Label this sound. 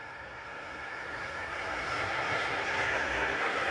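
freight train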